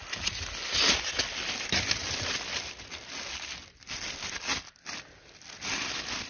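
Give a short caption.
Clear plastic bag crinkling as it is handled and pulled off a packaged item, in uneven bursts.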